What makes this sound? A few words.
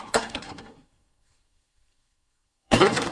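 falling debris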